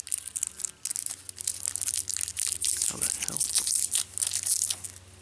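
Plastic toy packaging being crinkled and torn open by hand: a dense run of crackles and rustles for about five seconds, stopping shortly before the end.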